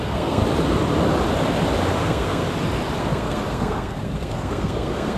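Small waves washing up onto a sandy beach, the surf swelling louder about half a second in and easing off again, with wind buffeting the microphone.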